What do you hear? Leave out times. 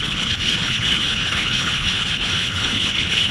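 Car driving at highway speed: a steady rush of wind and tyre noise, with a bright hiss over a low road rumble.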